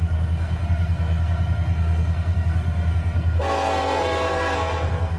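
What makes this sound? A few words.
train horn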